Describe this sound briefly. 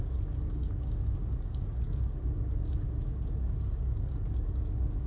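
Steady low rumble of a large cruise ship's machinery under the deck.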